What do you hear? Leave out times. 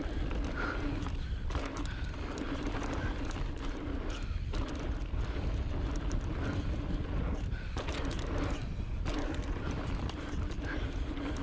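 Electric mountain bike ridden along a dry dirt trail: tyres rolling and crunching over dirt and stones, chain and frame rattling and knocking over bumps, with wind buffeting the microphone.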